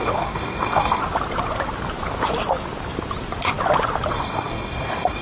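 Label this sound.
water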